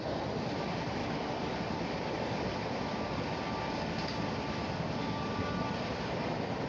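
Loud, steady rush of Indian Railways passenger coaches passing close alongside on the next track: wheels on rails and rushing air. It starts suddenly a moment in and holds at a constant level.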